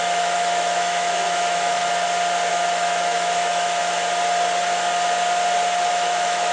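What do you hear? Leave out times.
Handheld electric hair dryer running steadily.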